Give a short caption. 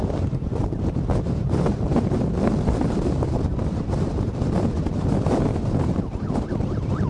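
Strong wind buffeting and rumbling on a camcorder microphone.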